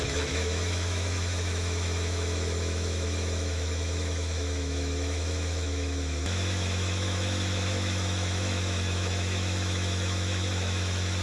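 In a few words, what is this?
car engine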